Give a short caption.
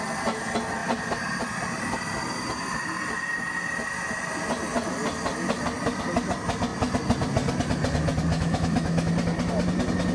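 5/8-scale live steam traction engine running, with a steady hiss of steam and the clatter of its valve gear.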